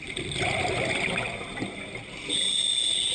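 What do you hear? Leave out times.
Underwater scuba regulator breathing.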